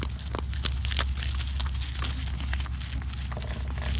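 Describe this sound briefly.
Bottle-baby goat kids pulling and chewing leaves close to the microphone: a dense, irregular crackling and rustling of leaves, with small clicks throughout.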